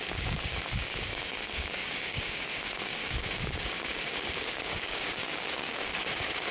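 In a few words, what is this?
rain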